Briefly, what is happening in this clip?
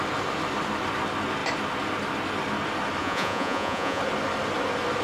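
Small metal lathe running steadily while turning a slender metal rod down to make a slide valve spindle.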